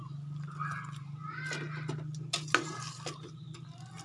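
A perforated metal skimmer clinks and scrapes against a stainless steel pot as wet boiled genjer greens are stirred and lifted in the water, with one sharp clink a little past the middle. A short high wavering call sounds twice in the first half, over a low steady hum.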